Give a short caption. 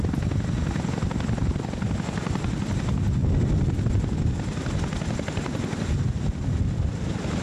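CH-47 Chinook tandem-rotor helicopter hovering low, settling onto the pad and running on the ground with its rotors turning: a heavy, rapid rotor beat over a steady thin high turbine whine.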